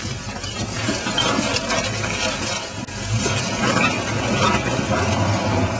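1966 Chevrolet pickup's engine running as the truck crawls up a rocky slope, getting louder from about three seconds in, with rocks crunching and clinking under the tyres.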